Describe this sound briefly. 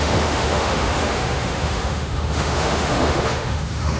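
Small waves lapping and washing up on a sandy beach, with wind rumbling on the microphone.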